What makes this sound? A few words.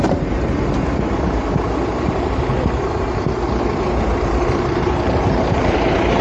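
fire engine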